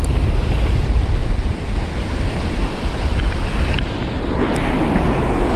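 Wind buffeting the microphone over the steady wash of sea waves, with a few faint ticks.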